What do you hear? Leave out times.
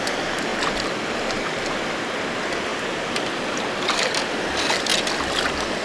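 Steady rush of river water flowing over rocks.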